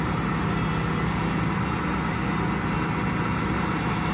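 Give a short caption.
A work truck's engine running steadily at the job site.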